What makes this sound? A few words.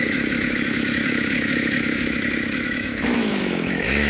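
brushcutter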